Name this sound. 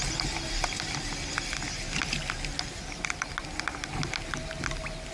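water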